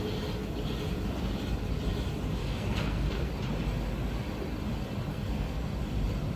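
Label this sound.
freight train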